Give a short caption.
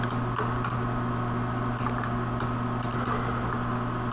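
Scattered light clicks from computer use at a desk, a mouse and keyboard being worked, about a dozen irregular clicks over a steady low hum.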